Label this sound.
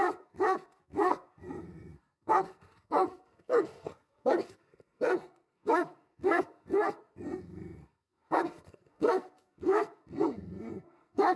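dog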